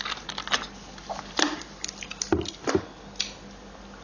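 Close-up wet mouth sounds of drinking and chewing: scattered smacks and clicks, with two low thumps a little past halfway.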